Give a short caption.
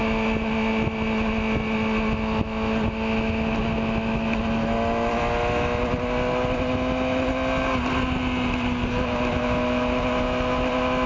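Yamaha R6's inline-four engine running at a steady highway cruise, heard from the rider's seat with wind rush.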